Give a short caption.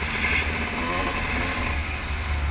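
Yamaha YZ250 two-stroke dirt bike engine running under the rider along a trail, with wind and road noise on the microphone.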